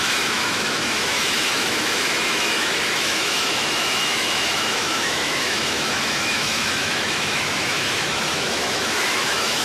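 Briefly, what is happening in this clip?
F-35B jet in a vertical-landing hover.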